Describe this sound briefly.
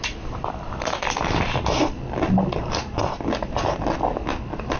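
Close-miked biting and chewing of frozen chocolate-dipped, donut-shaped sweets.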